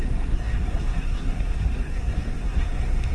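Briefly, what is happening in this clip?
iRobot Roomba robot vacuum running on carpet: a steady whir from its vacuum motor and brushes.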